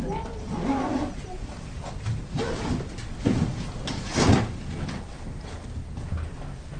Wachendorf, Bruder-Klaus-Kapelle
05.07.2008, 15:30
im inneren der bruder-klaus-kapelle, besucher, geflüster, stille.
Feldkapelle für den Heiligen Bruder Klaus, gebaut von Peter Zumthor, Hof Scheidtweiler, Mechernich-Wachendorf, eingeweiht am 19. Mai 2007.
Deutschland, July 2008